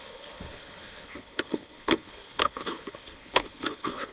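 Screwdriver backing out a screw from the plastic rear boot-side trim panel of a Honda Civic EJ9, making a series of sharp, irregular clicks.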